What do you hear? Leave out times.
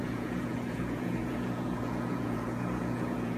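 Steady low electrical hum of aquarium equipment, with a soft hiss of air bubbles rising through the tank water.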